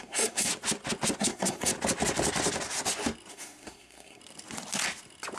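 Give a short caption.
Brown cardboard book mailer being torn open and handled.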